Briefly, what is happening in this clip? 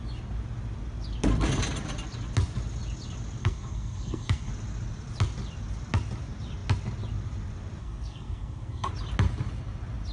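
A basketball dribbled on an asphalt driveway.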